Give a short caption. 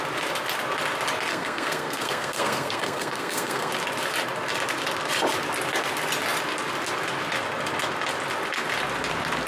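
Wood fire burning in a brick firebox: a steady hiss of flame with frequent sharp crackles and pops.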